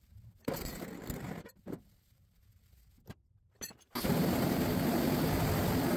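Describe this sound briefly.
Angle grinder spinning a five-inch disc against the sheet-steel fender, run in bursts to work down stretched high spots.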